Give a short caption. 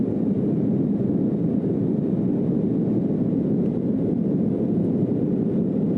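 Jet airliner's engines and airflow heard from inside the passenger cabin during the climb after takeoff: a steady, even low rumble.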